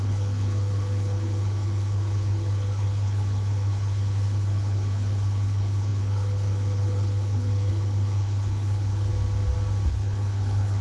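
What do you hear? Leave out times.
Steady low electrical hum.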